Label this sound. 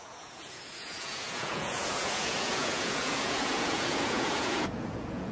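rushing noise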